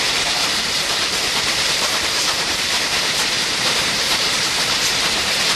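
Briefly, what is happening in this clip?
New South Wales 38 class steam locomotive running: a steady rush of steam hiss mixed with rail and wheel noise.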